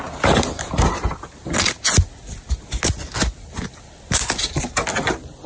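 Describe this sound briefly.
Handling noise: irregular clicks, taps and short rustling scrapes as things are picked up and moved about.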